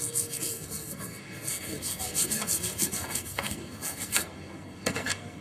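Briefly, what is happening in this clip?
Toothbrush-style stiff brush scrubbing the aluminium crankcase of a small diesel engine with cleaning fluid, in rapid back-and-forth bristle strokes that work off crusted grime.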